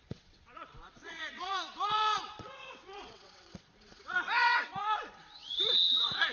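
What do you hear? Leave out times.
Footballers shouting and calling out across a training pitch.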